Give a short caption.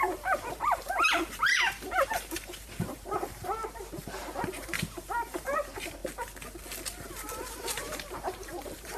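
Six-day-old puppies squeaking and whimpering as they nurse and crawl against their mother.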